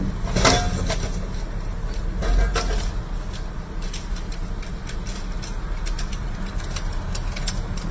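A Chevrolet Silverado pickup strikes and knocks over a yellow metal pipe bollard: a sharp crack about half a second in, then a heavy thud about two seconds later, over the steady low rumble of idling vehicle engines.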